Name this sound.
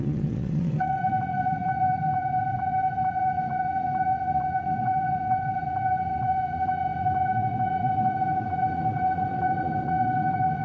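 crossing alarm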